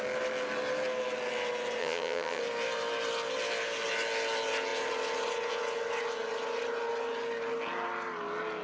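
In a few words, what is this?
motorboat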